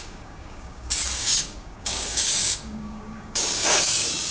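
Aerosol baking spray hissing from the can into a non-stick cake tin in three short bursts, the last about a second long.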